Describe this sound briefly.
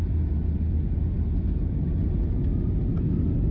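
Boeing 757-200 jet engines spooling up to takeoff thrust and the takeoff roll, heard from inside the cabin.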